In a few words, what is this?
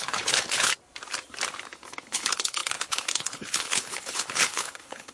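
rustling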